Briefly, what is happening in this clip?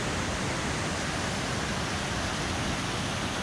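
Mäntyukoski waterfall: a steady, loud rush of falling water.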